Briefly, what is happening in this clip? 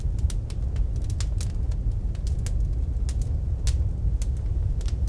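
Rustling, crinkling and light clicking of papers and small objects being handled, over a steady low rumble.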